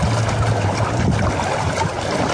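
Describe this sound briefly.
Small sea waves lapping and splashing against shore rocks, a steady watery wash with a few sharp clicks.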